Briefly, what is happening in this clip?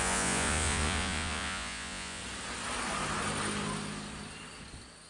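Vehicle noise.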